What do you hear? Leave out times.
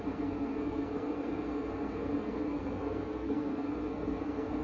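Steady drone of an electric kettle at the boil, running off a Bluetti AC70 power station under about 1,030 watts of load, with the power station's cooling fan running.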